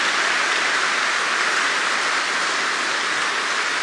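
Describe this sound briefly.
Audience applauding steadily.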